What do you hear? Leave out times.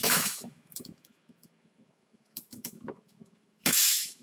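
BRK Ghost pre-charged pneumatic air rifle firing a string of shots.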